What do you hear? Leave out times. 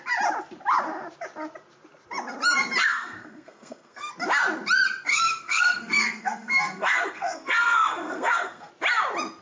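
Two-week-old Gordon Setter puppies whining and squealing.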